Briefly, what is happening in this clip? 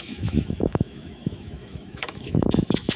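Hard plastic cabin air filter housing parts being handled: scattered light clicks and scrapes.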